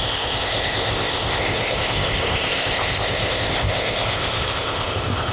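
HO-scale model diesel locomotives and boxcars rolling along the track: a steady whir of the locomotive motors and the wheels on the rails, a little louder as the locomotives pass close by.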